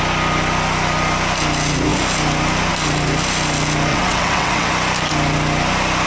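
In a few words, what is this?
magnetic drill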